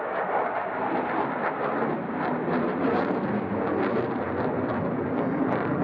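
Eurofighter Typhoon's twin EJ200 turbofan engines, a loud jet noise with a crackle running through it.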